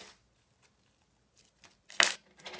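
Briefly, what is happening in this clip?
White fluffy slime stretched, pulled apart and squished by hand, making crackly tearing and crinkling sounds in irregular bursts, mixed with clear plastic containers and lids being handled.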